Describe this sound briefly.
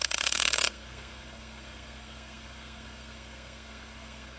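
Lincoln 140 MIG welder crackling as it welds steel on a shipping container roof, in several bursts.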